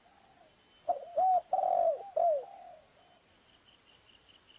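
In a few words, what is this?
dove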